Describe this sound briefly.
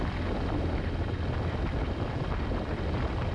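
Motorcycle riding at a steady road speed: the engine runs steadily under a constant rush of wind and road noise on the bike-mounted microphone.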